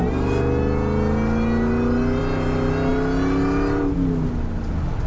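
2003 Ford Lightning's supercharged 5.4-litre V8 accelerating hard under full throttle, heard from inside the cab. The engine note jumps up at the start, climbs steadily in pitch for about four seconds, then drops back as the automatic gearbox shifts up.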